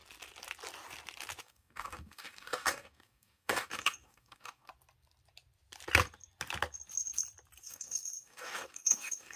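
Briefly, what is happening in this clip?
Crinkling and rustling of a translucent plastic zip pouch and the small toiletries being handled in it, broken by a few sharp knocks as items are set down.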